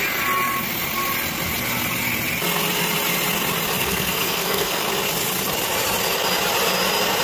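DeWalt jobsite table saw running, its blade ripping a softwood board lengthwise along the fence: a steady motor whine under the rasp of the cut.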